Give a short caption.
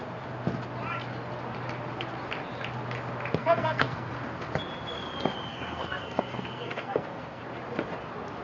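Futsal game sounds: players shouting and calling to each other, with scattered sharp knocks of the ball being kicked, over steady outdoor background noise.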